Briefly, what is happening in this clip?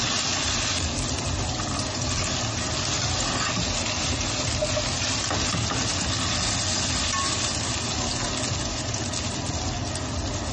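Cubes of nagaimo (Chinese yam) sizzling steadily in garlic-flavoured oil and soy sauce in a frying pan, stirred and turned with long chopsticks, with a few light clicks of the chopsticks against the pan.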